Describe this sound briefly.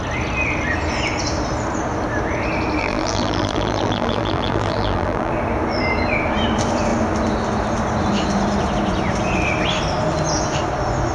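Small songbirds chirping and trilling in many short, high calls over a steady background hiss.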